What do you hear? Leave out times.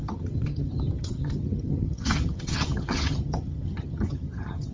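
A person chewing and biting food close to the microphone, with irregular sharp mouth clicks. A steady low hum runs underneath.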